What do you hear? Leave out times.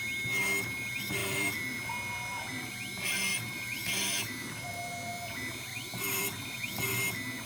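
CNC router spindle whining steadily while drilling an aluminium heatsink.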